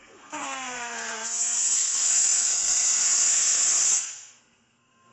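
Torchmate CNC table's plate marker etching guide lines into metal plate: a loud buzzing that comes on about half a second in, dropping in pitch as it starts, then runs steadily and cuts off about four seconds in, leaving a quieter hum.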